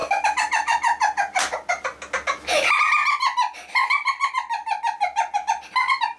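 A man laughing loudly at length in rapid, high-pitched bursts. About halfway through the laugh jumps to a higher, falling peal, and it stops abruptly near the end.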